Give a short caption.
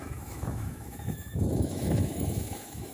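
Wind rushing over the microphone of a hand-held camera on a moving snowboarder, rumbling in uneven gusts, with the board sliding over packed snow underneath.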